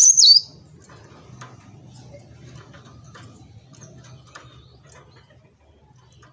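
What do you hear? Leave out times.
Cinereous tit (gelatik batu) singing.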